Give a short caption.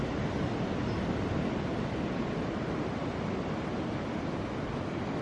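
Steady rushing of surf on the beach, mixed with wind on the microphone.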